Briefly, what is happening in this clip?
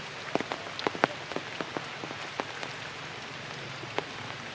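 Light rain pattering on forest leaves: a steady hiss scattered with sharp drip ticks, with two thicker spells of drips about a quarter and half way through.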